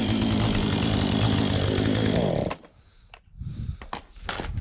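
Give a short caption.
Husqvarna two-stroke chainsaw being pull-started: a few short pulls.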